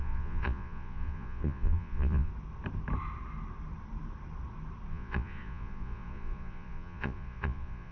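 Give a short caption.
Motorcycle running, a steady low rumble with a constant whine and scattered sharp clicks and ticks.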